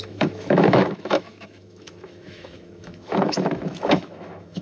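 Cast net being shaken out over a plastic bucket on a boat deck: its weights and the flapping baitfish clatter in two bursts, about a second in and again past three seconds, over a faint steady hum.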